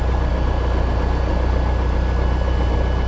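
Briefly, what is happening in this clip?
Robin DR400 light aircraft's piston engine running at low taxiing power, a steady drone heard from inside the cockpit.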